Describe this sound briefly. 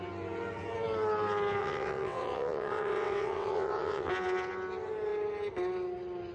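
Several 1000 cc superstock racing motorcycles at full throttle passing one after another, their overlapping engine notes sliding up and down in pitch as they accelerate and change gear.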